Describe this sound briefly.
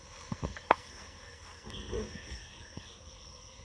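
Insects chirping steadily in a high, evenly pulsing chorus, with a few faint bird calls.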